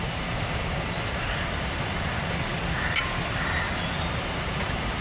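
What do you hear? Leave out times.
Steady hiss of a pot of water with grated coconut and sugar at a rolling boil.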